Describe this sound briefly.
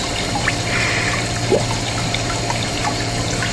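Garden pond water running, a steady trickle over a low, constant hum, heard through an underwater camera.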